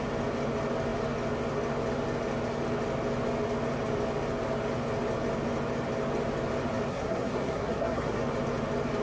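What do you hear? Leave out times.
Bathroom ceiling light-and-fan combo unit running: a steady hum with several held tones over an even rush of air.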